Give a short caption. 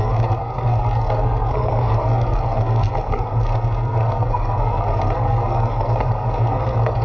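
Steady rumble and buffeting of a bicycle rolling on a paved trail, picked up through a handlebar-mounted GoPro Hero 4 in its housing: wind on the camera and road vibration through the mount, with a few brief rattles.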